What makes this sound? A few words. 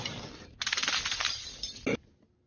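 breaking glass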